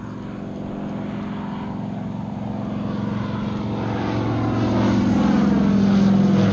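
Propeller-driven World War II bomber passing low overhead, its piston engines droning louder as it approaches. The sound cuts off abruptly near the end.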